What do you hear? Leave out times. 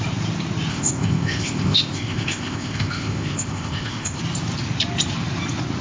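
Small birds chirping in the trees.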